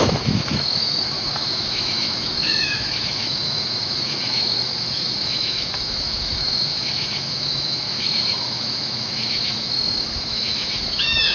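Steady high-pitched chorus of crickets and other insects in autumn woods, with a faint regular pulsing. Two brief faint chirps sound about two and a half seconds in and near the end.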